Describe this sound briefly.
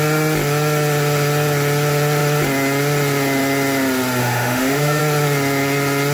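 Large two-stroke chainsaw mounted on a chainsaw mill, running at full throttle while ripping a log lengthwise.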